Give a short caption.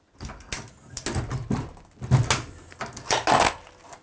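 Progressive reloading press worked by hand while loading 22 Nosler rounds: repeated metallic clacks and clatter of the ram stroking.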